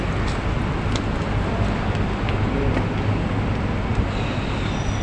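Steady street noise with a low engine rumble and a few faint clicks.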